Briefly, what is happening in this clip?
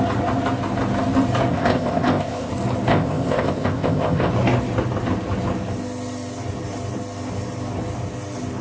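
Electric meat grinder's motor running steadily as it grinds bars of soap.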